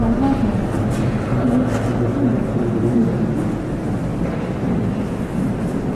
tondatei.de: freiburg, münster - freiburg, münster